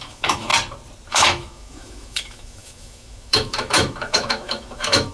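Metal clicks and knocks from a lathe chuck as an acrylic pen blank is set in its jaws and the chuck is tightened. Scattered single knocks, the loudest about a second in, then a quick run of clicks near the end.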